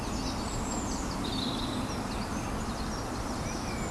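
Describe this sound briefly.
Small birds singing and chirping over a steady low background rumble.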